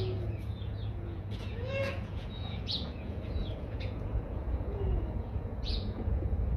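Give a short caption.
Birds chirping: scattered short high chirps, some sliding down in pitch, and a few lower whistled calls, over a steady low hum.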